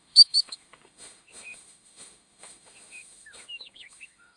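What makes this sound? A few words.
ground squirrel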